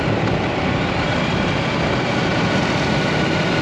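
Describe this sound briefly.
Triumph Bonneville T120's parallel-twin engine running on the move, under a heavy wash of wind and road noise, its note drifting up and down with speed.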